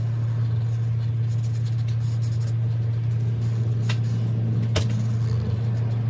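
Marker scratching on a paper savings-challenge card as it writes, with a couple of light ticks about four and five seconds in, over a steady low hum.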